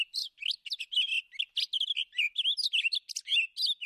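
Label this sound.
birds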